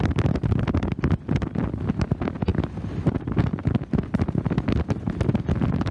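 Wind buffeting the microphone in uneven gusts on the open deck of a moving ferry, a rough rumble that rises and falls.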